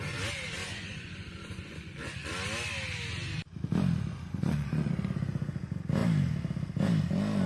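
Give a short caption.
Dirt bike engine revving hard with a full FMF exhaust and an Athena big-bore cylinder, its pitch rising and falling over and over under load on a climb.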